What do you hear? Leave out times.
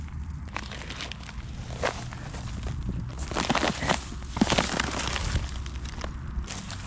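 Footsteps crunching over dry grass and litter, with irregular scrapes and rustles as pieces of discarded rubber are grabbed and flipped over.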